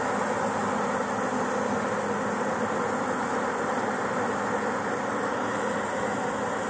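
Steady running noise of heavy farm machinery: a combine harvester at work cutting corn with a tractor running alongside.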